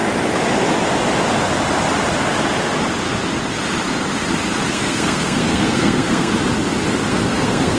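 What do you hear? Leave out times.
Ocean surf breaking and washing up a sandy beach.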